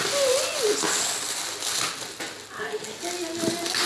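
Gift-wrapping paper rustling and crinkling as it is torn open by hand, with a few sharp rips. Short high-pitched voice sounds come in briefly twice.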